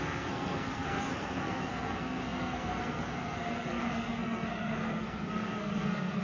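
Copenhagen Metro train running through a tunnel, heard from inside the carriage: a steady rumble of running noise with a low hum that slowly falls in pitch and grows louder near the end.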